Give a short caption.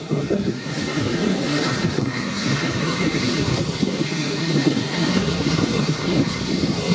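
Airbus A320's IAE V2500 turbofan engines running at low taxi power as the airliner taxis.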